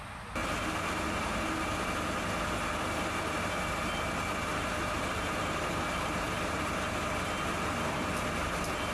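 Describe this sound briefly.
Steady road-vehicle noise: engines running and traffic going by, with a faint steady hum.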